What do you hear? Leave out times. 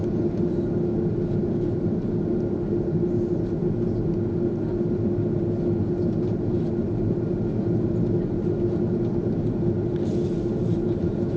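Cabin noise of an Airbus A330-200 taxiing, heard from inside the cabin: a steady rumble of the jet engines at low taxi power with a constant hum running through it.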